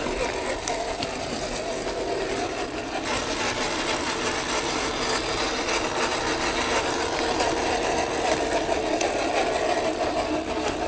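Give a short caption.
Small electric motor and gearbox of a 1/12-scale MN128 RC Jeep whining steadily as it drives, with the tyres crunching over gravel and dirt.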